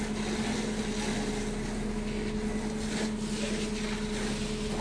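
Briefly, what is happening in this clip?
Fishing boat's engine and hydraulic net hauler running steadily as gear is hauled aboard, a constant low mechanical hum.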